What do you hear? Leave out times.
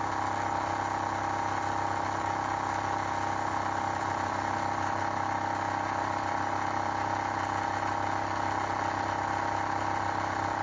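RIX SA-3E oil-less electric scuba compressor running steadily under load, a constant hum with a strong mid-pitched tone, as it pumps air and pressure builds in the lines past the back pressure regulators toward the tank being filled.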